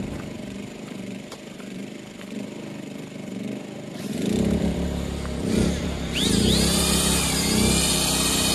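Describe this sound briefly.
Portable generator running steadily.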